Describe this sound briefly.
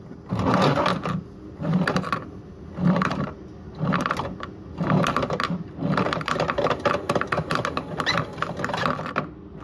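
Toy front-loading washing machine running a wash cycle: a rattling whir from its drum and small motor.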